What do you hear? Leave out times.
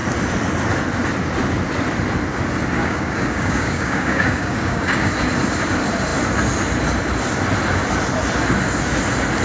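Subway train running at speed through a tunnel, heard from inside the car: a steady rumble with the rattle and clatter of wheels on the track.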